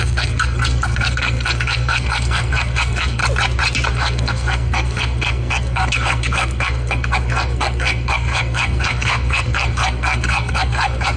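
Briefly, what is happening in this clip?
A fork beating eggs in a small bowl.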